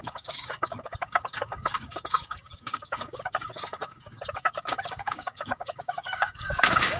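Chicken clucking in a quick run of short, repeated calls. About six and a half seconds in there is a sudden loud clatter as the propped bamboo-and-net trap drops over it.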